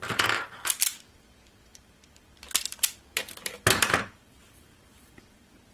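Automatic wire strippers gripping and stripping the insulation off a wire end, with several sharp metallic clicks and clatter over the first four seconds.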